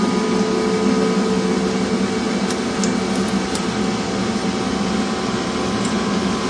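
Radial extractor fan of a homemade tornado machine running steadily: a constant whirring hum with a few steady tones over the rush of air being drawn up through the vortex.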